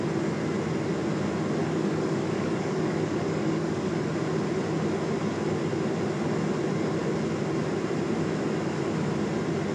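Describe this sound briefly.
Steady drone of a Cessna P210 Centurion's piston engine and propeller in cruise, heard inside the cabin.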